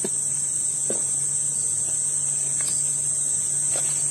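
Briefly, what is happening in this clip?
Loud steady high-pitched drone of tropical insects, with a few short sharp knocks of a machete blade against a durian's spiky husk as it is worked open.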